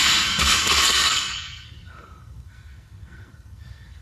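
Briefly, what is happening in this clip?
A 135-pound barbell with bumper plates dropped from shoulder height onto rubber gym flooring.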